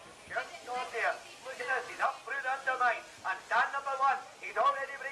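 Only speech: a man's fast, continuous commentary.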